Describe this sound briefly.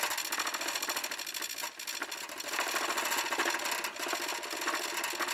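Molding sand being worked in a wooden flask: scattered knocks from a wooden sand rammer packing the sand.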